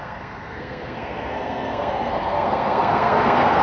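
Audi Q8 TFSI e plug-in hybrid SUV approaching on an open road, its noise a steady rush that grows louder throughout as it nears.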